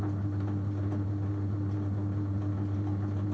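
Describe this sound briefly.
Electric potter's wheel running with a steady low hum, with faint wet rubbing and squelching from hands and a sponge on the spinning clay.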